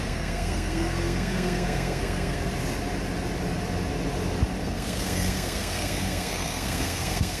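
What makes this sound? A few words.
bagging hopper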